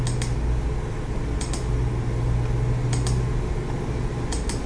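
Computer mouse button clicked four times, about every second and a half, each click a quick press-and-release pair. A steady low hum runs underneath.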